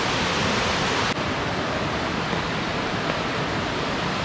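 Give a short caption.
Steady rush of a fast river flowing over rocks.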